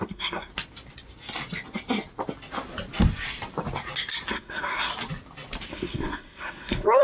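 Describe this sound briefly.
Miniature schnauzer rolling up a rubber yoga mat on a hardwood floor.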